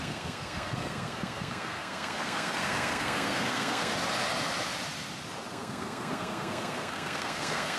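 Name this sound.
ocean waves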